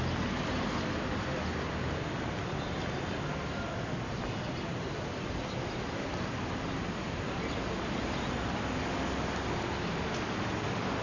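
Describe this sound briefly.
Steady urban road traffic, cars passing in a continuous wash of noise.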